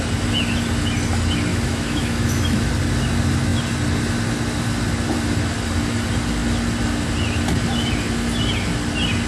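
Outdoor ambience: a steady low rumble with a constant hum, and small birds chirping here and there.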